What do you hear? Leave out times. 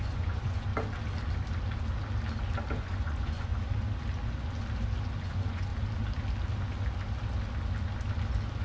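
Coconut-milk stew of vegetables and tilapia simmering in a pan, with a steady bubbling crackle over a constant low hum, and a wooden spoon knocking lightly against the pan a couple of times.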